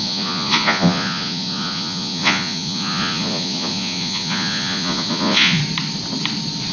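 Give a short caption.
Handheld propane torch burning with a steady high hiss, broken by a few sharp, short clicks.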